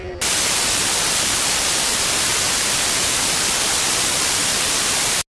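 Loud, steady static hiss like white noise, starting abruptly about half a second in and cutting off suddenly near the end.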